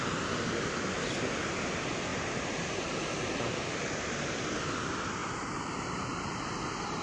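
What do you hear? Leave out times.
Muddy floodwater pouring over a concrete weir and cascading through a breached section of it: a steady rushing of churning water.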